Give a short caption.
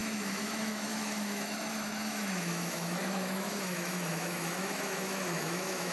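Case IH Pro Stock pulling tractor's turbocharged diesel engine making a pull. It runs steadily.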